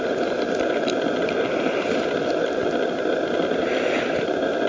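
A steady, unchanging hum of an idling engine.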